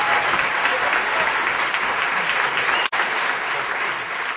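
Crowd applauding, an even clatter of clapping that fades out to silence near the end, with a split-second break a little after two and a half seconds in.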